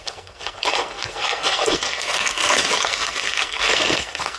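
Crumpled white paper stuffing crinkling and rustling in a run of uneven handfuls as it is pulled out of a leather handbag.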